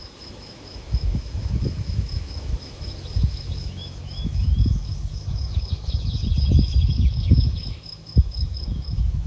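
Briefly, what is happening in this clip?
An insect, cricket-like, chirping in a steady, fast, even pulse throughout, with short bird calls now and then.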